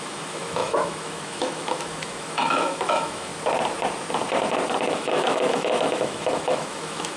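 A run of light clicks, taps and small splashes, sparse at first and busiest in the middle, as a small container is handled at the aquarium's surface and live mosquito larvae are tipped into the water.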